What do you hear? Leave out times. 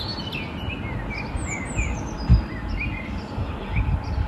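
Songbirds chirping over a low, uneven outdoor rumble.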